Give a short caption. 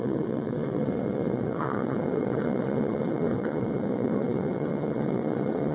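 Steady cabin noise of an airplane in its climb after takeoff: the even rumble of engines and airflow, heard from inside the cabin.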